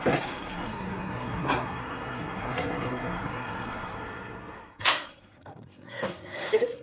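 A metal front door being worked: sharp clicks of the handle and latch over a steady background hum, then a loud door thud about four and a half seconds in. After the thud the hum drops away, leaving a few soft knocks and movement sounds.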